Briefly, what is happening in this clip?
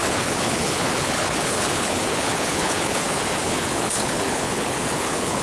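Steady rushing of river water flowing through open leads in the ice, an even hiss.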